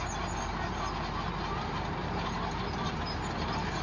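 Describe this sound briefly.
Diesel engine of a Komatsu D31A crawler bulldozer running steadily as the machine travels.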